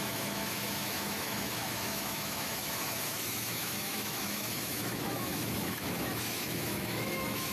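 Industrial flatlock sewing machine running at speed while stitching a T-shirt's bottom hem: a steady mechanical whir with a low, even motor hum underneath.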